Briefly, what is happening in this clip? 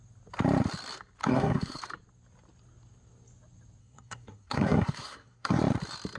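Small two-stroke engine being pull-started.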